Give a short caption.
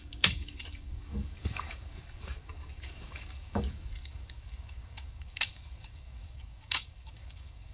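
Sharp snips of plastic cable-tie tails being cut off one by one.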